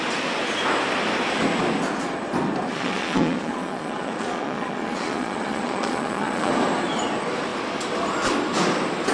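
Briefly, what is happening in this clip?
Car assembly-line machinery running: a steady mechanical rumble from conveyors and overhead body carriers, with scattered metallic clanks and a few short whines.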